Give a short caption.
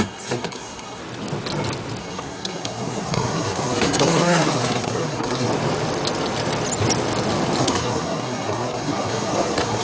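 Isuzu Giga dump truck driving on a loose gravel road, heard from the cab. A heavy rumble of engine and tyres runs under a continuous crackle of gravel, with many sharp clicks of stones.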